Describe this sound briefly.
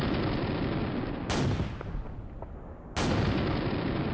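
Artillery shells exploding nearby.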